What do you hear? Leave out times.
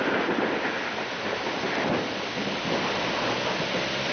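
Heavy rain pouring steadily in a thunderstorm.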